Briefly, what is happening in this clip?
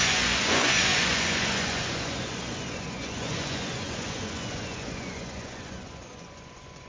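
A vehicle-like engine sound revving, rising and falling in pitch.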